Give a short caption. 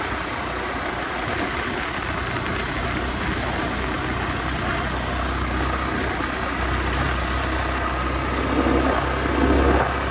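Honda XR250R's single-cylinder four-stroke engine running under way, with a steady low drone.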